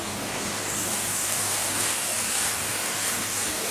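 Boat running under way: a steady engine hum under a loud, even rush of wind and water.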